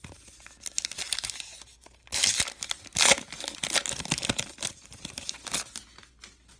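A baseball card pack's crimped wrapper being torn open by hand, with the loudest rips about two and a half and three seconds in, followed by crinkling as the cards are worked out of the torn pack and quieter handling near the end.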